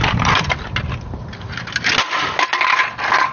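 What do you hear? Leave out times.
Plastic toy van being smashed with a concrete cinder block: many sharp impacts in clusters, with plastic cracking and breaking.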